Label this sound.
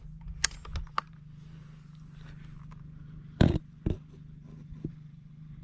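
air rifle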